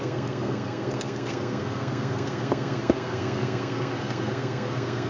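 Steady machine hum with several steady low tones, with two faint clicks about two and a half seconds in.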